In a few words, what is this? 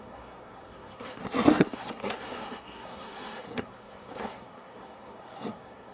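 speaker box handling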